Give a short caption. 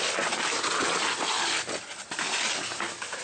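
Mountain bike passing close by on a loose dirt trail: tyres rolling and grinding over the soil.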